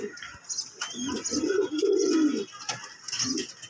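Fantail pigeons cooing: a few low, warbling coos, the longest between about one and three seconds in, with faint high-pitched chirping behind them.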